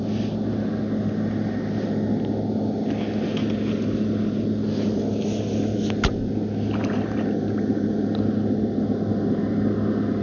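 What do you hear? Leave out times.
Bass boat's outboard motor running at a steady speed, a constant drone that grows slightly louder.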